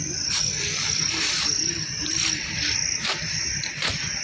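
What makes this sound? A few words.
insect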